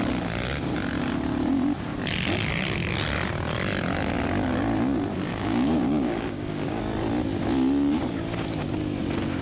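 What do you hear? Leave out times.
Sport quad's engine heard from the rider's helmet, revving up and down again and again as it is ridden hard over rough dirt track, with wind and other quads' engines mixed in.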